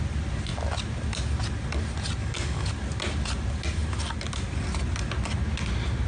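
Playing cards being dealt by hand one at a time onto a wooden tabletop: faint, soft flicks and taps at an uneven pace.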